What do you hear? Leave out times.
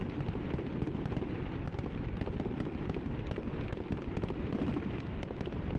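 Aerial fireworks display: many shells bursting in rapid, overlapping succession, a loud continuous barrage of bangs and crackle.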